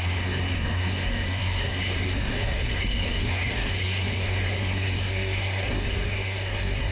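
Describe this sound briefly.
Steady engine and road noise of a moving car, heard from inside its cabin, with a continuous low hum.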